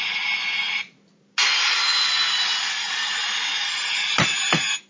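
A steady hissing noise that breaks off for about half a second a second in, then resumes. Two sharp clicks come near the end before it stops suddenly.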